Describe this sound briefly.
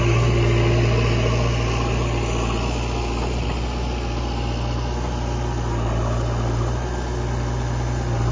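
Diesel engines running steadily at a low idle, the Mahindra 475 DI tractor close by and the JCB 3DX backhoe loader working just behind it. The level swells and dips a little a few times.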